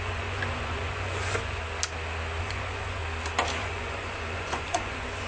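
Metal spoon clinking lightly against an aluminium pot, several scattered clinks while soup is stirred and ladled, over a steady low hum.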